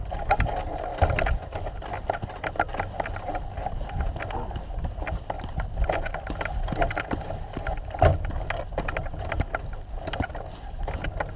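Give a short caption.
A landed hang glider in the wind: its sail and frame buffet and rattle, with many irregular clicks and knocks over a steady rushing.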